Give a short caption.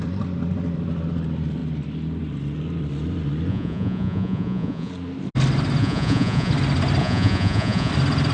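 Rally car engines. One idles steadily.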